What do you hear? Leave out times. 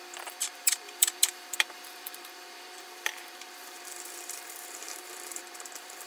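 Sped-up tabletop handling of paint pens and a plastic paint cup: scattered quick clicks and taps over a steady hum.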